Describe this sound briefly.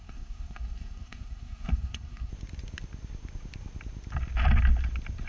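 A flock of small birds feeding close to the microphone.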